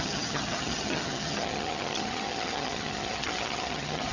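Steady factory machinery noise with a few light, sharp clicks; about a second and a half in the low rumble drops and a thin steady tone comes in and holds.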